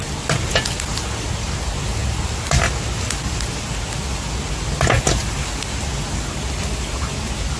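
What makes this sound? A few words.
roasting chestnuts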